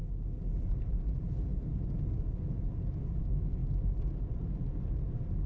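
Steady low rumble of a car driving along a road, with engine and road noise heard inside the cabin.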